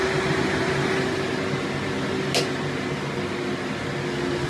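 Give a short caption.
Pacific PR-90 kitchen exhaust hood: a few sharp switch clicks.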